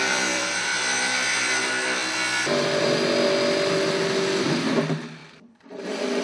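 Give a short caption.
Power saws running steadily while cutting an opening in the BlueDuct linear diffuser adapter.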